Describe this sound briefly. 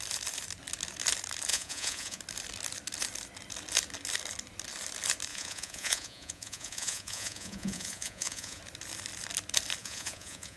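Plastic 3x3 Rubik's cube being scrambled by hand. The layers turning give a faint, irregular run of quick clicks and clacks.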